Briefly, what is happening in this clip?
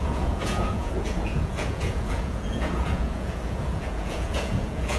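Interior ride noise of a moving PNR passenger coach: a steady low rumble of the wheels on the track, broken by many irregular clicks and knocks.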